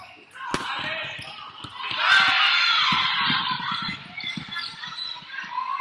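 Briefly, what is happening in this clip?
Basketball bouncing on a hardwood gym floor as it is dribbled.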